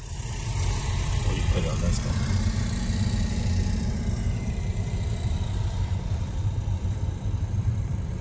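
Steady low rumble of a car's engine and tyres, heard from inside the cabin while driving slowly.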